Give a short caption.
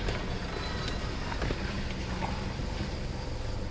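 A vehicle's engine and tyres rumbling low and steadily as it creeps along a rough village track, with scattered clicks and knocks from the wheels and body.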